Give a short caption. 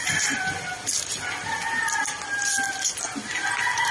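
Domestic chickens: roosters crowing several times in long held calls, with hens clucking.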